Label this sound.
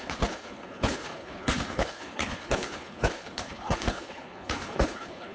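firecrackers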